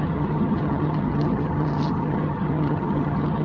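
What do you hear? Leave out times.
Jet airliner cabin noise at a window seat in descent: a steady low rush of engines and airflow, with a faint steady whine riding on it.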